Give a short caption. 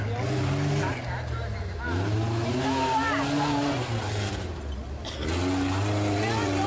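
Off-road 4x4 engines revving up and dropping back again and again as the trucks drive through a dirt competition course.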